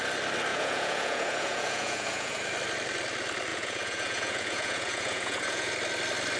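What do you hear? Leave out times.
Car engine fitted in a scooter running as the scooter rides off, its pitch rising slowly as it gathers speed.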